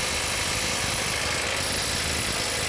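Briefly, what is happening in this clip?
Bull BL800NM 21 V cordless impact wrench hammering steadily without a break on a bolt tightened to 900 Nm, above its rated 800 Nm.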